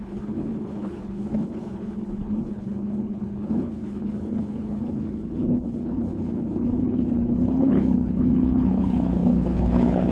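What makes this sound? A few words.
motorboat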